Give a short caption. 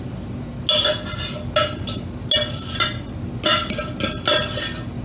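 A metal utensil knocking and scraping tuna out of small tin cans into a glass dish: irregular sharp metallic clinks, often in pairs, each ringing briefly.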